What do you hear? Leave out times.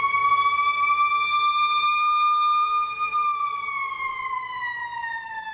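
Fire truck siren wailing.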